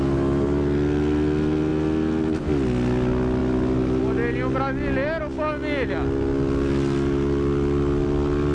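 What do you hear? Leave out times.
Honda CG 160 motorcycle's single-cylinder engine being accelerated hard through the gears, its pitch climbing and dropping back at each gear change several times.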